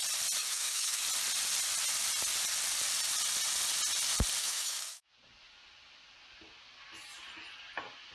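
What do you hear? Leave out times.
Thin slices of pork belly frying in their own rendering fat in a wok.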